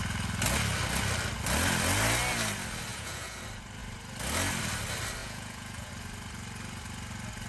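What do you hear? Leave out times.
49cc four-stroke motorized-bicycle engine idling steadily.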